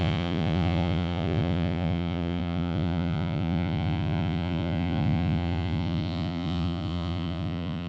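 Mahindra 585 Yuvo Tech+ tractor's diesel engine running steadily under load as it drags a rotavator through waterlogged paddy mud. It is a steady low drone that grows slightly fainter as the tractor pulls away.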